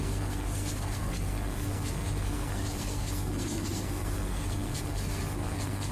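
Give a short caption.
Writing strokes: a run of short, irregular scratches, over a steady low electrical hum.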